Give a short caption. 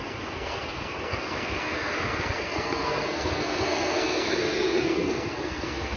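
Steady vehicle and traffic noise heard from outside.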